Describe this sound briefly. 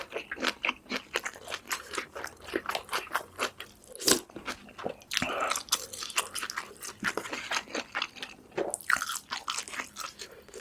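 Close-miked chewing of mouthfuls of pork kimchi stew with ramen noodles and tofu: an irregular run of wet mouth clicks and smacks, with louder bites here and there.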